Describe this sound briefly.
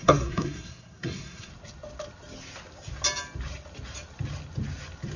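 Wire whisk and silicone spatula stirring a thick butter-and-flour roux in an enamelled cast-iron pot.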